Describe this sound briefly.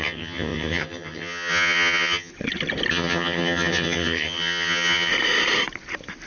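Scuba diver breathing through a regulator: a hissing inhale.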